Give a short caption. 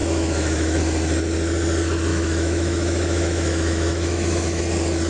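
Heavy construction machine's diesel engine running at a steady speed: a constant low hum with an even tone above it.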